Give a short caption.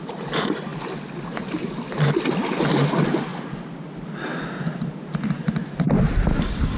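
Water splashing in repeated bursts as a hooked sea trout thrashes at the surface, while a spinning reel is cranked.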